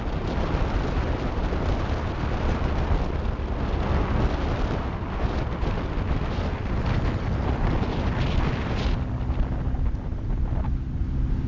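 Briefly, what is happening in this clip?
Loud wind buffeting the microphone over the low rumble of a car engine on the move.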